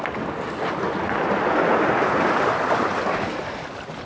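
Small waves washing against the rock armour of a sea wall: a hiss of water that swells and then fades away.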